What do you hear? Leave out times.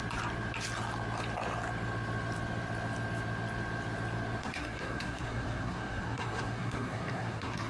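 Wet squishing of pork ribs being tossed in a liquid marinade in a bowl, with scattered short clicks and taps of the mixing, over a steady hum.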